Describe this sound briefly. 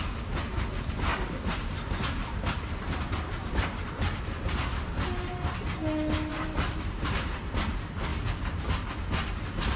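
Freight train of BOXN open wagons rolling slowly past, its steel wheels clicking over the rail joints in a steady clickety-clack over a deep rumble.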